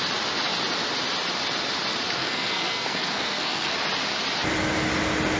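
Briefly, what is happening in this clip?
Steady rushing noise of floodwater and heavy rain, changing abruptly several times as the clips cut.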